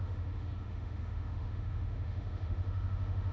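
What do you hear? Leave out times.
CSR SDA3 (U20) diesel locomotive running with a low, steady engine hum and some higher whining tones as it hauls a train of tank wagons, growing louder as it draws close and passes.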